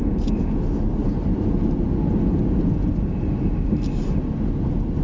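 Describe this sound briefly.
Steady low road and engine noise of a car being driven, heard from inside the cabin, with a few faint clicks.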